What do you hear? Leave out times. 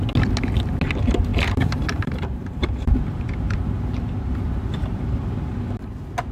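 Plastic toy Barbie vending machine being handled: scattered sharp clicks and light rattling as its accessory carousel turns and small plastic doll accessories shift, over a low steady rumble.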